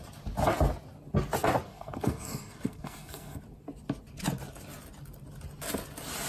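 Rigid cardboard magnetic gift box being handled: a series of knocks and taps as it is moved and its lid is pulled open, then a rustle of tissue paper near the end.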